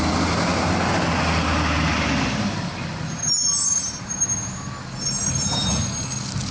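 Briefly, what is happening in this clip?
Garbage truck engine running with a steady low hum.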